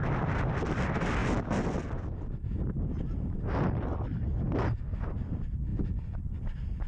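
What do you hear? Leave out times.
Wind buffeting the microphone of a camera carried by a running person: a loud, steady low rumble.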